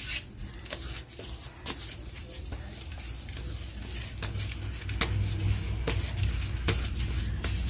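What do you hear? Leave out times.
Hands working a floured ball of bolillo bread dough on a plastic mat: faint soft pats and sticky handling noises, irregular and scattered, over a low steady room hum.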